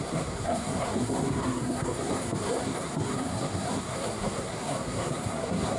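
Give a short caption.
Steam-hauled auto train running, heard from an open carriage window: a steady rumble with the wheels clicking over the rail joints and a faint on-and-off squeal from the wheels on the curve.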